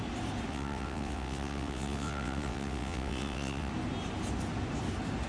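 Steady low background rumble with a few faint light ticks over it.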